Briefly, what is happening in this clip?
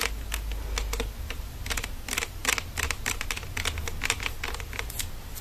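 Long fake nails tapping and scratching on a plastic shower-gel bottle.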